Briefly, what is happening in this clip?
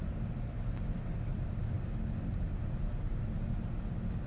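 Steady low rumble with a light hiss: background noise picked up by the narrator's microphone, with no other sound over it.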